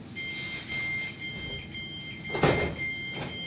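Train's sliding passenger doors at a station stop: a high two-note warning tone starts about half a second in and keeps sounding with brief breaks, and the doors shut with a loud thump about two and a half seconds in.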